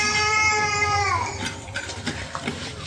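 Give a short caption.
A cat yowling.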